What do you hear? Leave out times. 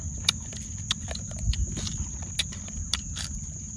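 Crunching of crisp-fried rhinoceros beetles being chewed and their hard shells cracked by hand and mouth: many short, irregular clicks and cracks. A steady high-pitched tone and a low rumble run underneath.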